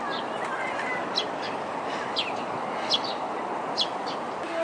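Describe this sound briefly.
Outdoor park ambience: a steady background murmur of distant voices and city noise.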